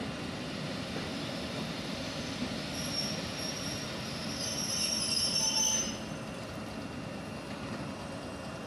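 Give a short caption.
An EN57 electric multiple unit rolling into the station, its running noise growing as it nears.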